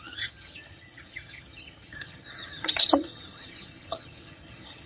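Small birds chirping in short, high calls, with a sharp click about three seconds in and a fainter one about a second later.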